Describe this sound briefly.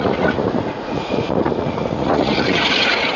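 Class 47 diesel locomotive hauling a train, heard from a coach window: its engine running under the steady clatter of wheels on the track.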